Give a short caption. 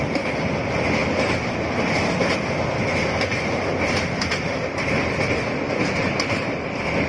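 Passenger train running across a steel truss bridge, heard from on board: a steady rumble of wheels on rails with a regular clickety-clack.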